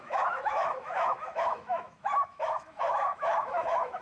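Dog barking over and over, about three barks a second.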